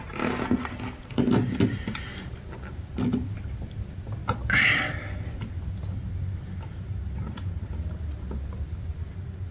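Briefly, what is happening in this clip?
LEGO Technic plastic pieces clicking and rattling as they are handled and pressed onto a crank wheel, in irregular clicks and short rustles.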